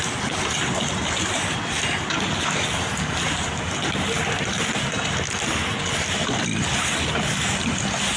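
Outdoor harbour ambience: a steady low rumble and hiss with scattered light clicks, and a brief low thump about two-thirds of the way through.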